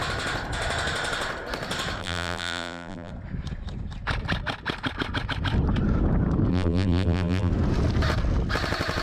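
Airsoft electric guns (AEGs) firing on full auto: short strings of rapid shots from about three and a half seconds in, then one sustained burst of about two seconds near the end.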